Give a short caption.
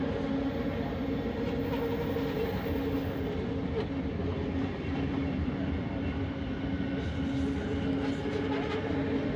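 Bombardier Innovia ART 200 train running, heard from inside the car: the steady hum of its linear induction motors, several held tones over a rumble of wheels and track.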